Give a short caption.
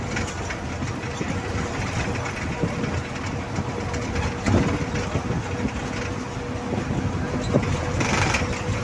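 Steady travel noise heard from inside a moving road vehicle.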